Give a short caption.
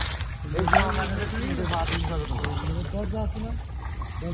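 Indistinct, low voices talking on and off, not loud enough for words to be made out, over a steady high-pitched hiss.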